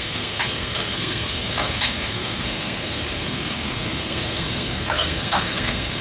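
Steak, garlic butter and onions sizzling steadily in a hot cast iron skillet, with a few short clicks of metal tongs as onion rings go into the pan.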